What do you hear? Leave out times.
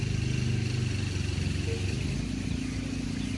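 An engine running steadily, its pitch shifting a couple of times.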